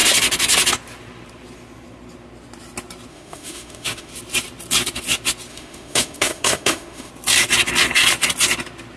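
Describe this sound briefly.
Hand sanding a small white part with a piece of wet/dry sandpaper.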